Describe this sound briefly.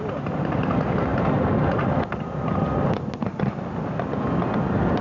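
Distant fireworks display: sharp bangs and cracks of bursting shells scattered throughout, over a constant rumble of overlapping bursts.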